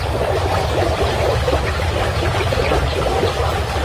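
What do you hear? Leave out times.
Water flowing steadily, a trickling stream.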